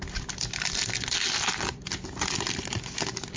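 A foil trading-card pack wrapper being torn open and crinkled by hand, a crackling rustle that peaks about half a second in.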